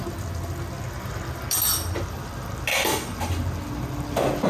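A utensil clattering and scraping against a metal cooking pot while spices are stirred in: three short clatters, about two seconds in, three seconds in and near the end, over a steady low hum.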